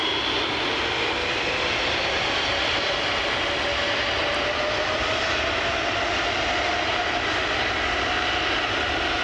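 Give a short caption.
Boeing 777-300ER's twin GE90-115B turbofan engines running.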